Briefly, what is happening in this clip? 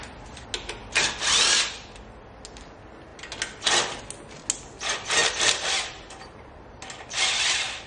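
A hand tool or power tool undoing the 10 mm bolts that hold an EGR valve on a diesel engine.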